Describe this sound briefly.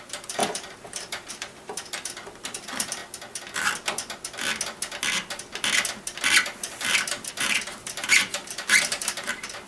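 Hands working thick flexible tubing onto a water-cooling fitting and screwing its compression collar down.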